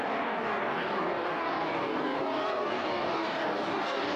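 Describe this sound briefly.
Jet airliner with rear-mounted engines passing low overhead: loud steady jet noise that cuts in suddenly, with whining tones gliding down in pitch as it goes by.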